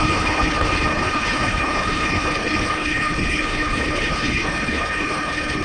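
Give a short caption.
A Top Gun Stratos RC plane's electric motor and propeller whining, heard from the camera on board.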